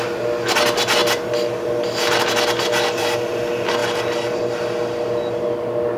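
3D-printed cross-plane inline-four air engine turning fitfully on compressed air: short bursts of hissing exhaust puffs and rapid clicking, the longest in the first three and a half seconds, then weaker. The air pressure is too low for it to run well.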